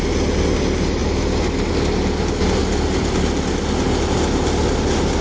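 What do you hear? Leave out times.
Tractor-driven grain thresher running steadily, with the Fiat tractor's engine pulling it under load and a strong low hum.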